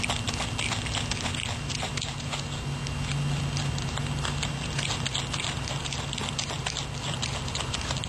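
Common brushtail possum chewing a snack: a run of quick, irregular small clicks and crunches of its teeth, over a steady low hum.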